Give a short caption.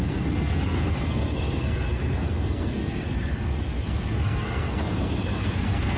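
Florida East Coast intermodal freight train passing close by: the steady, loud low rumble of the double-stack well cars' steel wheels rolling over the rails.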